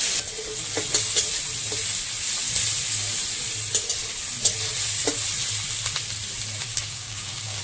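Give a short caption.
Food sizzling as it fries in hot oil in a pan, with the scrape and clicks of stirring.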